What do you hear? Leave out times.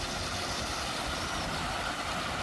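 Outdoor street ambience.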